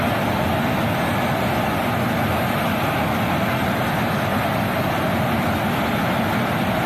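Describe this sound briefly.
Loud, steady heavy engine noise as the THAAD launcher truck rolls off the C-17's ramp, a continuous even rumble and hiss.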